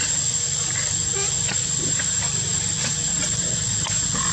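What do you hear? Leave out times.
Steady high-pitched insect drone, with a low rumble beneath and three short sharp clicks.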